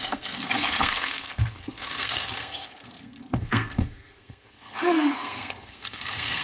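Plastic shrink-wrap being torn and pulled off a long cardboard kit box, crinkling in several bursts, with three sharp knocks about halfway through as the box is handled on the table.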